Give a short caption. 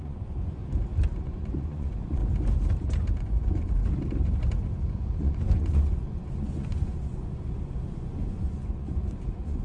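A car driving on a wet road at night, heard from inside the cabin as a steady low rumble of tyres and engine.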